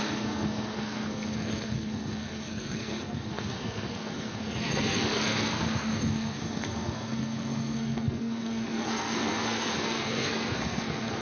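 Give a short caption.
Speedboat outboard engines running at speed with a steady droning hum, under gusts of wind on the microphone and rushing water.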